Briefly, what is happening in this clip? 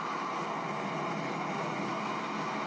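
Steady rushing wind noise on a skydiving camera's microphone during canopy flight, played back loud through a TV speaker.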